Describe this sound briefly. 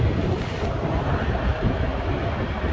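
Steady rumble of wind on the microphone and road noise while riding along a road, heaviest at the low end.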